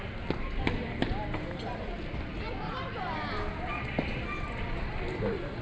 Shuntian temple, Yunlin - Traditional New Year
The plaza in front of the temple, Very many children are playing games, Zoom H4n+ Soundman OKM II